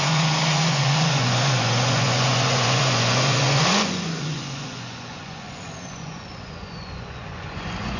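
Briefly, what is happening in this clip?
John Deere Super Farm pulling tractor's turbocharged diesel engine at full throttle under load, its pitch slowly sagging as it pulls down.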